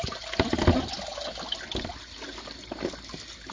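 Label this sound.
waterfowl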